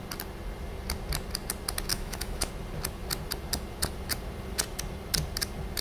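Paper pages of a small flip book flicking off the thumb one by one: a faint run of quick ticks, a few at first, then about five a second.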